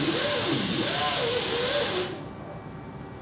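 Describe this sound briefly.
Compressed air hissing steadily in two long blasts.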